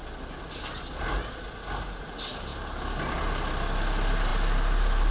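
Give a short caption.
Volvo heavy truck with a loaded low-loader trailer passing close.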